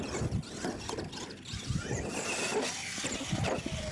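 Radio-controlled monster truck's motor whining as it speeds up across the dirt, then a few sharp knocks near the end as the truck tumbles over.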